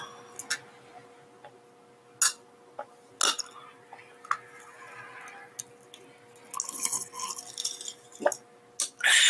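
A person drinking soda from a glass with ice: quiet swallows with a few sharp clicks, the loudest about three and a half seconds in, and a short breathy rush of noise near the end.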